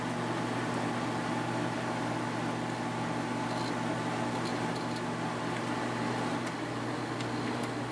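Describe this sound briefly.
1995 Sharp 10,500 BTU window air conditioner running just after start-up: steady compressor hum under the rush of the fan blowing air. The fan motor runs on newly replaced front and rear bearings.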